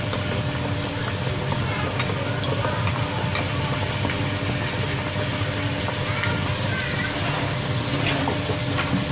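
Flour-dough katori deep-frying in oil over a low flame under a steel bowl: a steady sizzle with scattered crackling pops, and a sharp click near the end.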